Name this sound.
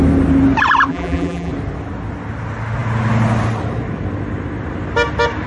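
motorcycle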